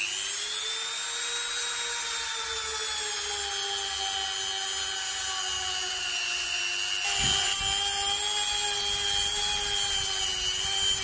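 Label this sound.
rotary tool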